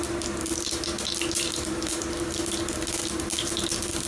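Mustard seeds and a dry red chilli sizzling in hot oil, with quick irregular crackles throughout: the start of a tempering (tadka). A steady hum runs underneath.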